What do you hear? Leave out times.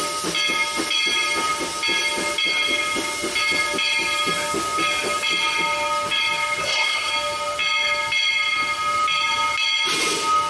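A two-foot gauge steam train passing slowly: steam hissing.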